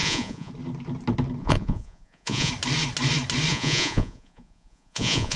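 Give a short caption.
Immersion (stick) blender running in short bursts in a jug of cold process soap batter, blending in freshly added fragrance oil.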